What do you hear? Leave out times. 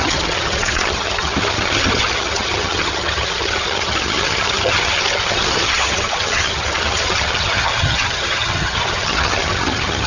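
Water running steadily through a beaver dam being pulled apart by hand.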